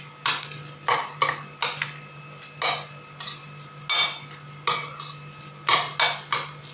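A metal spoon knocking and clinking against a glass bowl while stirring a thick, wet pesto mixture. The clinks come irregularly, about every half second, and are loudest about two and a half and four seconds in.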